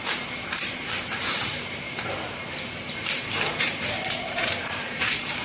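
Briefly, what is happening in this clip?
Scissors cutting through folded newspaper: a run of short crisp snips with paper crackling as the sheets are handled.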